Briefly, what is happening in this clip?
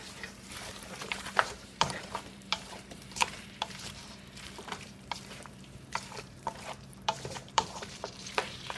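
Wooden spatula stirring a thick chicken and vegetable mixture in a nonstick wok, with irregular clicks and knocks of the spatula against the pan over a soft frying sizzle. A faint steady low hum runs underneath.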